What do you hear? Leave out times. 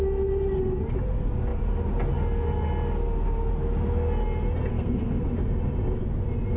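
Bobcat T650 compact track loader's diesel engine and hydraulics running hard, heard from inside the cab: a loud steady drone with a whine on top.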